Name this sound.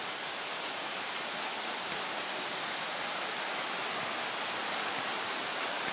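stream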